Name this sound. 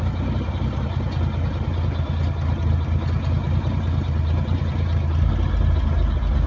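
SUV engine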